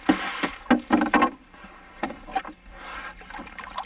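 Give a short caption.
Water splashing and sloshing in irregular bursts as a hooked catfish thrashes at the surface on a hanging line.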